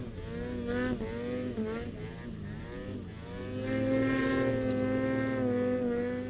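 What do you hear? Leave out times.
Ski-Doo 800 E-TEC two-stroke snowmobile engine revving up and down over and over as the sled is ridden through deep powder.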